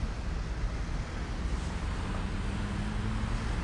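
Steady city traffic rumble, with a faint engine hum through the middle.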